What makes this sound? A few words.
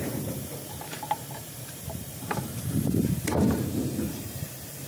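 wheel rim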